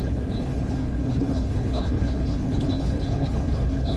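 Freight train running at speed, heard from the cab: a steady heavy rumble of wheels on rail and running gear, with a steady hum under it. Faint, short, high-pitched squeaks come and go.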